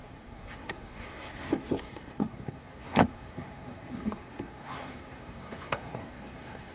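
Scattered light knocks and rustles of a long thin wooden rolling pin against a round wooden board as a thin sheet of pastry dough is wound onto it and lifted off, with one louder knock a little over two and a half seconds in.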